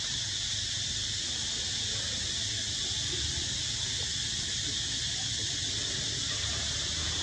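Steady, high-pitched insect drone, a chorus of cicadas in the forest canopy, holding an even level throughout.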